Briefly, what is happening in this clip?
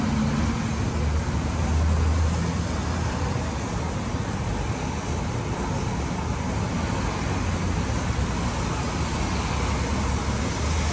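City street traffic: a steady hum of passing cars and buses, tyres and engines.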